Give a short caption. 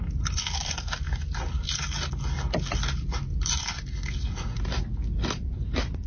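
Close-up biting and chewing of crispy fried chicken: crunches come in bursts, with short pauses between bites.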